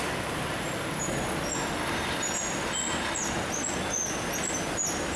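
A vintage electric tram approaching along its street track, over a steady street background. Short high chirps are scattered throughout, and a couple of sharp clicks come near the end.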